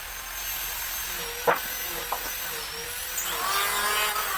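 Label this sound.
power saw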